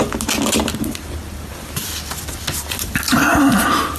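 Hard plastic graded-card slabs being handled: a burst of sharp clicks and taps as one slab is set into its stand, then a few more as the next is picked up. A short hummed sound about three and a half seconds in.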